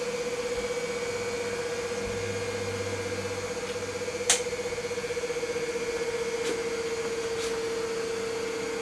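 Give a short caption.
A steady hum holds one tone throughout. A few sharp metallic clicks and taps come over it, from the steel rear carrier and tandem frame being handled in the jig.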